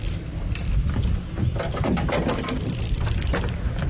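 Spinning reel being cranked to bring in a hooked trout, its gears clicking and rattling over a steady low rumble.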